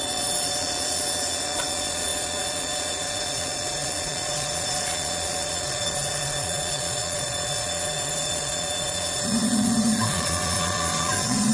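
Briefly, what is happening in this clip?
Small CNC machine cutting a circuit board: the spindle motor switches on with a steady whine.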